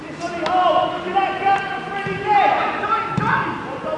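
Footballers shouting and calling to each other during play, with a sharp thud of a football being kicked about half a second in.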